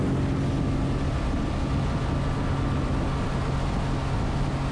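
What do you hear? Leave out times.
Outboard motor of a small runabout boat running at speed, a steady engine drone.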